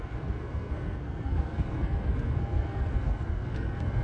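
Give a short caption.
Steady low mechanical rumble.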